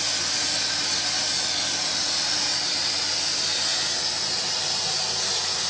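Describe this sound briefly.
Plasma torch of a CNC pipe profile cutting machine cutting through a steel pipe, a loud steady hiss that runs on without a break, with a faint steady hum beneath it.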